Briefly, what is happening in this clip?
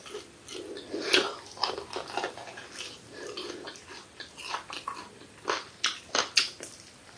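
Close-up mukbang eating sounds: chewing and biting while tearing meat off the bone by hand, with irregular crunches and clicks, a few of them louder.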